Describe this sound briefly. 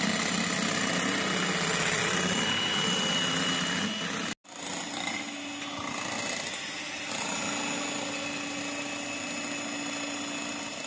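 Electric hand mixer running, its twin beaters whipping cream with icing sugar into stiff peaks in a glass bowl.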